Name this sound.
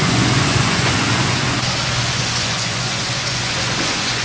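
background noise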